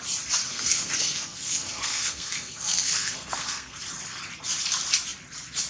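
Continuous crackly rustling and crinkling, many small crackles close together, from macaques handling a thin plastic bag and shifting on dry leaf litter.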